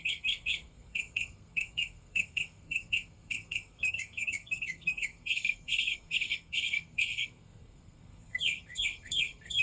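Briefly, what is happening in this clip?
A small bird chirping.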